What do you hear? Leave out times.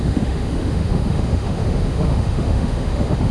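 Motorcycle engine and road noise heard from a camera on the bike while riding, a steady low rumble.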